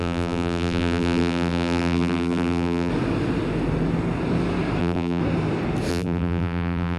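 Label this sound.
vehicle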